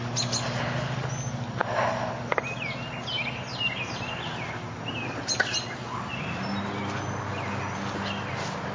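Small birds chirping repeatedly, busiest in the middle of the stretch, over a steady low hum, with a few sharp knocks from digging with a shovel.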